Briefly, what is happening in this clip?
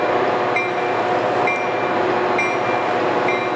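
Metra commuter trains at a station: a steady, loud rumble of rail traffic.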